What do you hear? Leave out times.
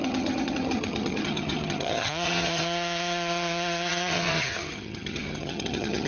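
Stihl MS 661 two-stroke chainsaw cutting into a large tree trunk.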